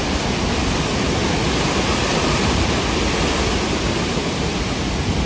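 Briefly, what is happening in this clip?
Rough sea surf.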